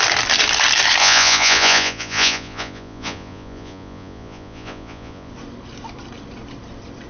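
Plastic wrapper of a Mosaic football card pack crinkling and tearing as it is ripped open and pulled off the cards, for about three seconds. After that it goes nearly quiet, with a couple of faint clicks from the cards being handled.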